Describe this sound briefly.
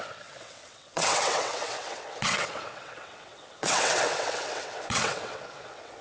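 Red Rhino 'Big Red' consumer fireworks cake firing.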